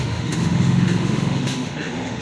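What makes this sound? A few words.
motorcycle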